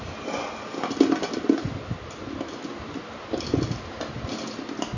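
Chopped raw mango pieces tumbling from a metal plate into an empty aluminium pot. They make an irregular run of knocks and clatters as a hand pushes them off, loudest a little over a second in.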